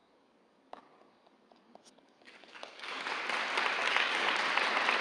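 A hushed hall with a few faint knocks for about two seconds, then audience applause starts, swells within half a second and goes on steadily.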